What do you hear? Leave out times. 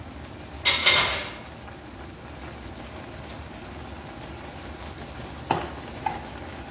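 String beans and ground pork frying in a metal wok with a steady sizzle, while a spatula scrapes and knocks against the pan as the beans are stir-fried and tossed.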